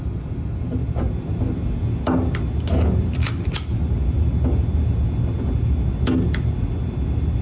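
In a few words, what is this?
stud welder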